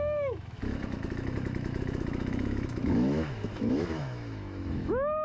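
Dirt bike engines running and revving, with pitch swinging up and down about two and a half seconds in. Two short, high-pitched squeals arch up and down, one at the start and one near the end.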